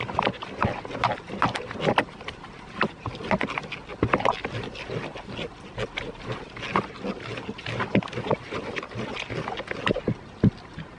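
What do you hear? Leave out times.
Silicone spatula folding beaten egg whites into thick cheesecake batter in a mixing bowl.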